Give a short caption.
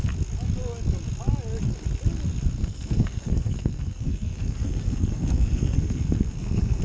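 Wind rush on a handlebar-mounted action camera and gravel-bike tyres rumbling over a dirt trail.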